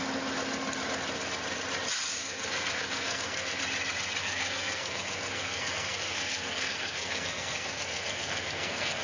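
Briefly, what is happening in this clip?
VIA Rail P42DC diesel locomotive hauling a passenger train past the platform, its engine running, with a horn sounding and wheels clicking over the rail joints.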